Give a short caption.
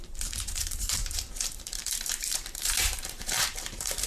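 Foil trading-card pack being torn open and crinkled by hand.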